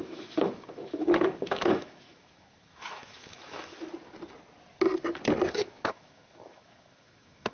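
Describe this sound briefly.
Irregular plastic clicks and knocks with bursts of rustling as a radial engine air filter is worked by hand into the slot of a Ford Focus Mk3's plastic air filter housing.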